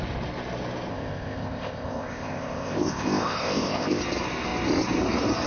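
Two-stroke Puch Maxi moped engines running; from about halfway their pitch wavers up and down as several are revved together.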